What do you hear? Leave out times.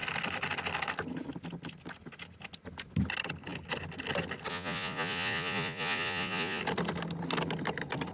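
Screwdriver working T20 Torx screws out of the windshield visor bracket: two runs of rapid clicking, with a few sharper knocks of the tool against the plastic trim.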